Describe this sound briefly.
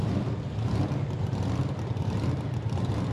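Monster truck engines running and revving hard.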